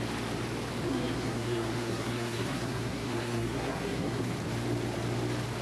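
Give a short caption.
Motorboat engine running steadily under way, a low even hum with a few steady higher tones, over a constant rush of wind and water.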